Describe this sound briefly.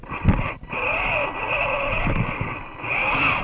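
Radio-controlled rock crawler's motor and gears whining, the pitch rising and falling as the throttle changes. Under the whine there is rattling and scraping of the wheels and chassis on rock.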